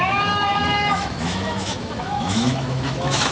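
A person's long, high-pitched shout that rises at the start and then holds for over a second, with other voices talking around it.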